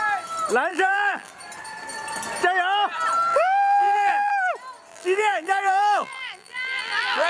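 Spectators yelling long, high-pitched cheers to urge on passing marathon runners, one drawn-out shout after another, the longest held for about a second.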